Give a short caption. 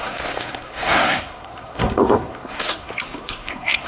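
Handling noise as a black fabric knife pouch is opened and a metal knife handle is drawn out.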